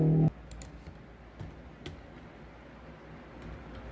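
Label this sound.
computer keyboard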